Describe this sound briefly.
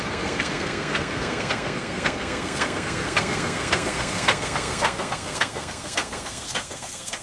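Victorian Railways Y-class steam locomotive Y112 working hard with a passenger train.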